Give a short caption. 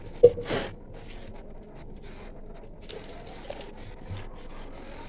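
Plastic jar and glass mixing bowl being handled.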